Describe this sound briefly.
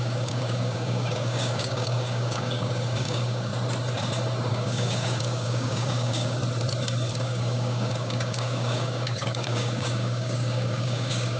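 Steady low mechanical hum, even throughout, with faint scattered clicks.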